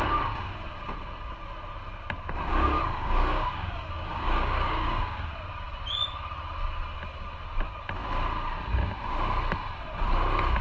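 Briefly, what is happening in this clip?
Irregular clattering and knocking of gear being handled.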